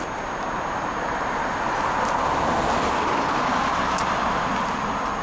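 A road vehicle passing by: a rush of tyre and engine noise that swells to its loudest about halfway through, then fades away.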